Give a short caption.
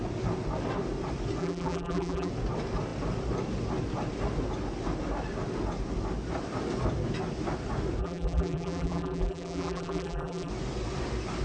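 Vulcan steam locomotive running along the track, heard from inside its cab: a steady loud rumble and rattle of the running engine and wheels.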